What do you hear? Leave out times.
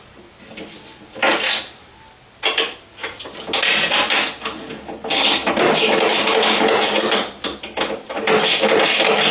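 A wrench working bolts on a stair-climbing hand truck's steel frame. First come scattered metal clicks and knocks.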